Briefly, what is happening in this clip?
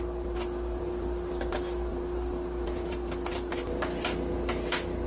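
A small motor or fan humming steadily with one constant tone.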